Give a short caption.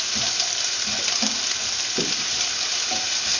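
Julienned ginger and chopped garlic sizzling in hot oil in a non-stick frying pan, a steady hiss, while a slotted spatula stirs them with scattered scrapes and light knocks against the pan.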